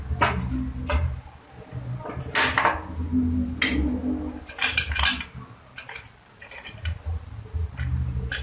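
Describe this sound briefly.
Plastic clicks, taps and light rattles of a TV remote being put back together: the circuit board and rubber keypad handled and set into the plastic housing.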